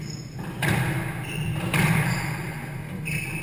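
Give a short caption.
Squash rally: the rubber squash ball struck by racquets and smacking off the walls in a steady string of sharp hits, with short squeaks of court shoes on the wooden floor between them.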